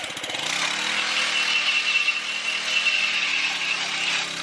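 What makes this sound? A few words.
ice auger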